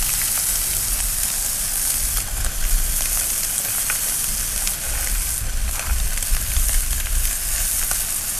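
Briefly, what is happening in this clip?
Scallops searing in melted butter in a frying pan: a steady sizzle, with a low rumble underneath.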